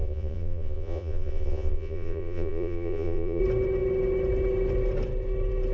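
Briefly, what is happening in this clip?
Skid steer engine running under the operator, heard from inside the cab.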